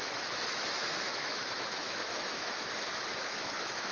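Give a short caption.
A fast, shallow mountain river rushing over rocks and small rapids: a steady, even rush of water.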